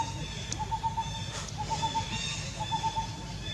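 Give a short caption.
A bird calling over and over.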